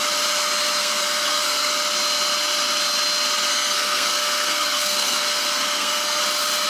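Bissell SpotClean Pro portable carpet cleaner running steadily: its suction motor gives a constant rush of air with a steady whine, as its hand tool works over fabric.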